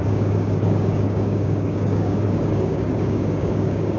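Steady jet aircraft noise in flight: an even rushing sound over a low hum, unchanging throughout.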